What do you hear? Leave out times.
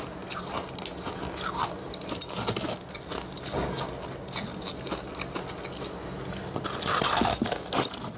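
Teeth biting and chewing a chunk of frozen white snow-ice, a run of crisp crunches and crackles throughout.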